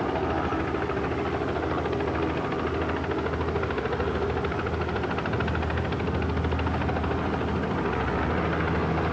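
Helicopter in flight, its rotor chopping steadily over a low engine hum at an even level.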